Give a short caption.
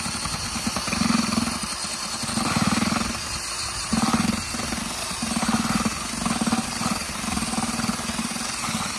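Handheld drill with a paddle mixer running in a plastic bucket, stirring wet concrete.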